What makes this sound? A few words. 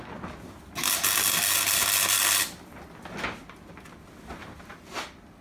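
welder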